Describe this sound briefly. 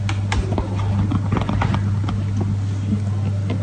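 Light clicks and taps of a cat's paws and claws moving on a plastic windowsill.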